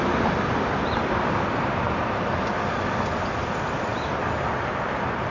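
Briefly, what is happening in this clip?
Steady road traffic at a busy intersection, cars passing and idling.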